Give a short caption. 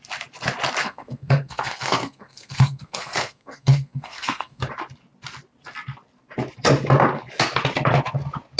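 A hockey card box being torn open and its foil card packs handled.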